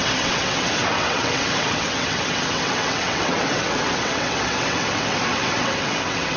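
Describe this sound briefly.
Sawmill circular headsaw cutting through a big log on the carriage, with the mill machinery running: a steady, even noise.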